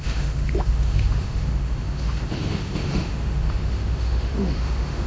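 A hooked roach splashing and thrashing at the surface of a pond while it is played on a float rod: a few small water splashes over a steady low rumble.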